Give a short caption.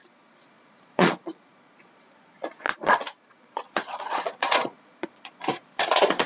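Plastic shrink wrap and cardboard packaging of a sealed trading-card box being torn open and handled: irregular crinkling and crackling bursts with sharp clicks and short pauses.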